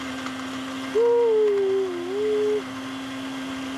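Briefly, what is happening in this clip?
Countertop blender motor running at a steady pitch on a cocktail mix.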